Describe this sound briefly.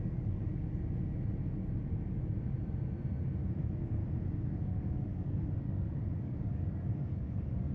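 Steady cabin roar of a Boeing 787 Dreamliner in the climb after takeoff: jet engine and airflow noise heard from a window seat.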